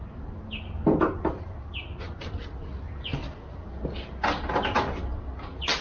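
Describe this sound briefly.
Sharp knocks and clatters of tools and parts being handled.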